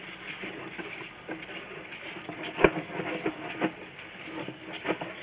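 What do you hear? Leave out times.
Sewer inspection camera push cable being fed down the line: irregular light clicks and knocks.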